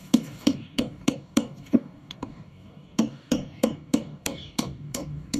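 A hammer striking the back of a long knife blade to drive it through a slab of soft white shale stone and slice it. Sharp metal knocks come about three a second, with a brief pause about halfway through.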